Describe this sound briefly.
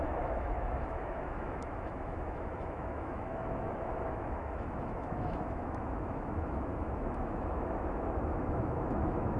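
Boeing 777-300ER's twin GE90-115B turbofans at takeoff thrust as the airliner lifts off and climbs away, a loud steady jet roar.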